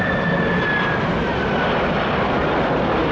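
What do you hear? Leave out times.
Boeing 747-400F freighter on final approach, its four jet engines making a steady roar.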